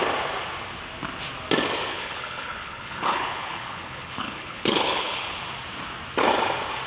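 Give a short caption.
Tennis balls struck back and forth by rackets in a rally.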